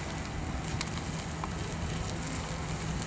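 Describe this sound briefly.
Chevrolet Express ambulance van's engine running steadily at low speed as it rolls slowly forward, with wind buffeting the microphone; no siren is sounding.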